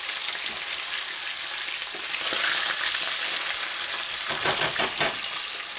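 Chicken breasts sizzling skin side down in hot oil, a steady frying hiss as they sear. About four and a half seconds in comes a quick run of louder snaps.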